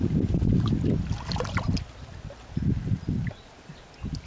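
Hands sloshing and splashing through shallow muddy water while groping for fish, busy for the first two seconds and then quieter, with a few softer splashes and small drips as a fish is lifted out.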